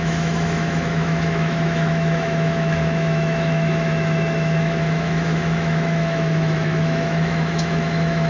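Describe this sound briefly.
Inside a MAN Lion's Classic city bus standing still, its MAN E2876 CNG straight-six idling with a steady low hum under a steady high whine.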